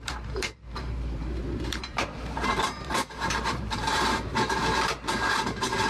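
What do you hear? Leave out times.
Paseco kerosene heater being lit by hand: a scatter of clicks and light metallic rattles as its ignition door is opened and a long lighter is worked in at the wick.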